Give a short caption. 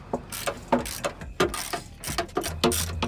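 Socket ratchet clicking in quick uneven runs as it is swung back and forth, running off the 14 mm nuts on a rear strut's top mount.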